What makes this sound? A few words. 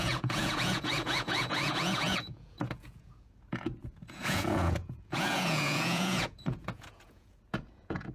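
cordless drill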